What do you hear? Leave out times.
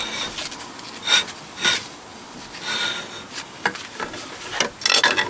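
Irregular sharp metallic clicks and clinks of a wrench and bar working on the steel hub as the flange bolts are tightened.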